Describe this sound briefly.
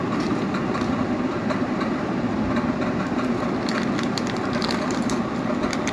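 Electric fan running steadily.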